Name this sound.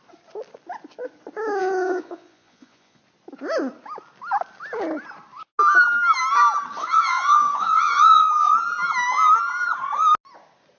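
puppy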